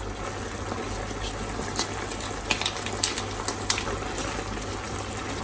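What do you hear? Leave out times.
Chicken and coconut-cream curry simmering in a pan, a faint steady bubbling of liquid.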